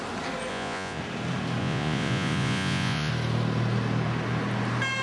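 Car traffic on a city street: a car's engine drones low and steady as it passes close, over a constant wash of road noise. Near the end a car horn starts a long, held blast, part of celebratory honking after a football win.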